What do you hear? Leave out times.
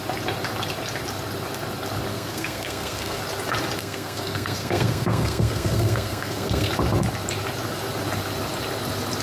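Samosas deep-frying in hot oil in a frying pan: a steady bubbling sizzle, with a few sharp clicks as a plastic slotted spoon moves them.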